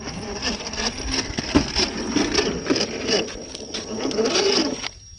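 RGT EX86120 1/10-scale RC crawler driving over rocks: its electric motor whines and wavers in pitch as the throttle changes, with tyres and chassis clattering and clicking on stone. It eases off briefly about five seconds in.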